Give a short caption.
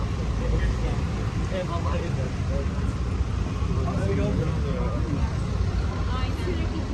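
Busy city-street ambience: a steady rumble of road traffic, with cars, taxis and city buses running slowly close by and passers-by talking indistinctly.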